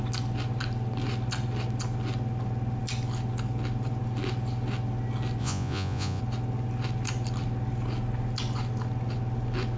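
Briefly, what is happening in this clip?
Close-up chewing of a mouthful of raw bell pepper, with scattered small crunches and wet mouth clicks, over a steady low hum.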